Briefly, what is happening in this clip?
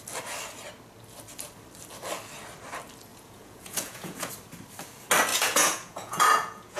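Kitchen prep clatter.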